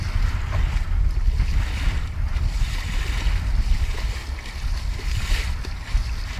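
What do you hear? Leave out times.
Wind buffeting the microphone in a heavy, uneven low rumble, over water rushing and slapping along the hull of a 1973 Mewa sailing dinghy under sail in choppy water, with a few sharper splashes.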